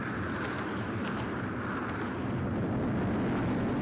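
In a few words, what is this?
crane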